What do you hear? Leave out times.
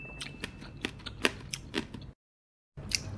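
Close-up crunching and chewing of a tanghulu-candied mandarin: the glassy sugar shell crackles in many sharp snaps between bites of the juicy segments.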